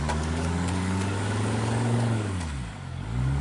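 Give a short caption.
Jeep Grand Cherokee engine under load as the SUV crawls through a muddy forest rut.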